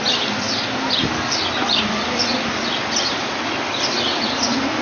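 A bird chirping over and over, about two short, high, falling chirps a second.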